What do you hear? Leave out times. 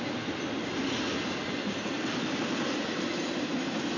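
Double-stack intermodal container freight train passing close by, loud and steady: its wheels running on the rails as the well cars go by one after another.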